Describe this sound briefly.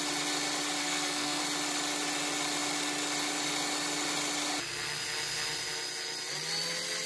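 Cordless drill motor spinning a 24-gauge core wire in its chuck, so that a thin wire wraps around the core to form a Clapton coil.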